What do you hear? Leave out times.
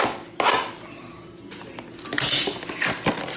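Cardboard trading-card hobby box and its foil-wrapped contents handled on a tabletop.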